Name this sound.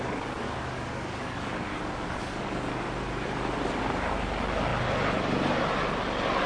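traffic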